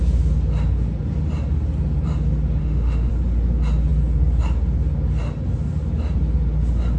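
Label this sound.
breathing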